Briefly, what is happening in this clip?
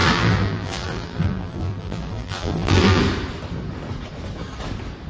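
Boxing gloves striking focus mitts.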